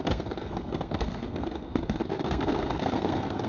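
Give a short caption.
Aerial fireworks firing a dense, continuous barrage: rapid overlapping shell bursts and crackle run together into a steady rumble.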